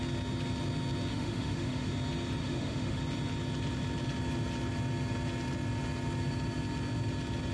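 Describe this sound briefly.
Steady drone of an aircraft engine heard from on board: an even low rumble with several steady whining tones over it, unchanging throughout.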